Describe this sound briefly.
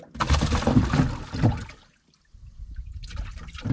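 Water splashing and sloshing in two spells.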